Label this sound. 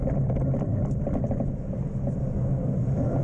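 wind noise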